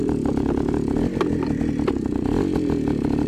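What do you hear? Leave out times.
Voskhod 3M-01 motorcycle's single-cylinder two-stroke engine revving under load through mud and water, its pitch rising and falling with the throttle.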